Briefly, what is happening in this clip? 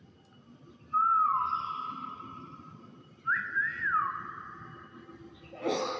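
Common hill myna giving two loud whistles.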